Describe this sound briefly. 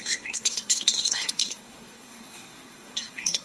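English budgie making short, scattered chirps and clicks.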